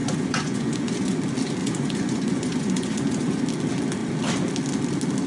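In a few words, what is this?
cooking sounds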